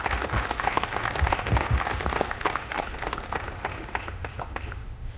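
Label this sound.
applause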